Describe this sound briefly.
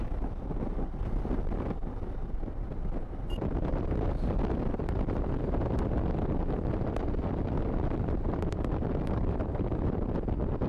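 Wind rushing over the microphone of a rider on a moving Royal Enfield Himalayan motorcycle, with the bike's running and road noise underneath.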